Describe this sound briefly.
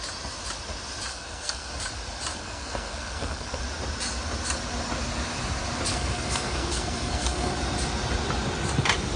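Steam train with a tank locomotive passing close by, growing steadily louder as it comes near.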